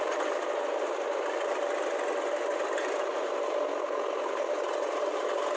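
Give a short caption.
JCB backhoe loader's diesel engine running at a steady speed, a constant drone with a few faint clicks over it.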